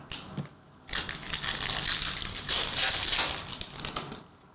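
A stack of glossy hockey trading cards sliding and rubbing against each other as it is fanned and thumbed through. There is a short rustle, then a longer stretch of rustling that stops shortly before the end.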